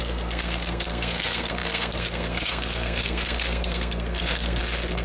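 Sheets of waxed deli paper crinkling and rustling as they are handled, folded and pressed down, in a string of irregular crackles.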